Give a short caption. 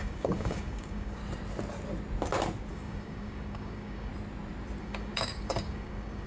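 A handful of sharp metallic clinks and knocks, scattered and irregular, from a hand tool and parts on a Honda CR85R engine's aluminium crankcase and cylinder studs as a stud is worked on and the cylinder is fitted. A steady low hum runs underneath.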